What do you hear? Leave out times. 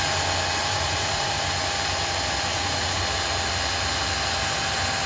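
Electric drill driving a screw through a white plastic foot into a square iron tube frame.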